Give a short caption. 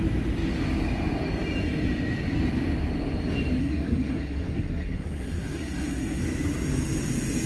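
Pacific National NR class diesel-electric locomotive passing close by at the head of a freight train of container flat wagons: the engine runs over the heavy rumble of wheels on rail, the wheels squeal at times, and there are clacks as the wagons roll over the rail joints.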